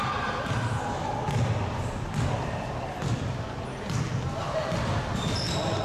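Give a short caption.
Basketball game sounds in a large echoing sports hall: a basketball bouncing on the wooden court, short high squeaks of sneakers, and players' indistinct shouts.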